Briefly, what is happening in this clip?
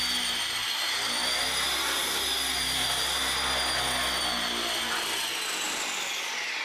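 Align T-Rex 450 Pro electric RC helicopter in flight, its brushless motor and rotor giving a steady high whine that wavers slowly up and down in pitch as it hovers.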